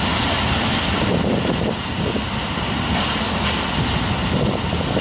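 Freight train of hopper wagons rolling along the rails, a steady rumble with a couple of brief clusters of wheel clatter, about one and a half and four and a half seconds in.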